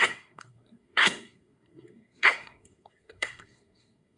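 Wet mouth smacks made close to the microphone, four in a row about a second apart.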